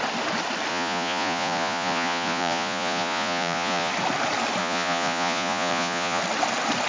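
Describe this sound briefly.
Shallow woodland brook running over rocks.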